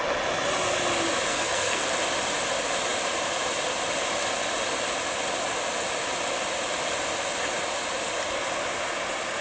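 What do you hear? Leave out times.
Steady rushing and churning of water as a dense shoal of feeding pangasius catfish splashes and thrashes at the pond surface.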